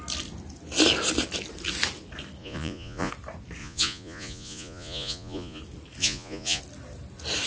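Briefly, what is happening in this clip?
Close-miked eating sounds: a person biting and chewing a sticky, stringy food from a wooden spoon, with many short mouth clicks and smacks.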